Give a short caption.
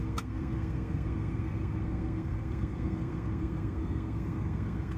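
Cabin noise of a jet airliner taxiing: a steady low rumble from the idling engines and the wheels rolling on the taxiway, with a constant hum.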